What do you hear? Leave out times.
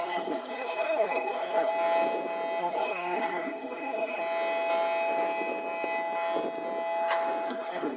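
Warning siren of a railway bascule bridge sounding a steady two-tone note while the span is lowered, with gusty wind rumbling on the microphone.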